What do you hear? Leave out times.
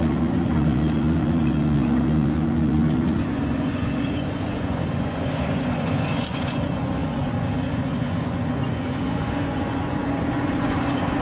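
M29 Weasel tracked carrier's Studebaker six-cylinder flathead engine running steadily as the vehicle drives over rough ground.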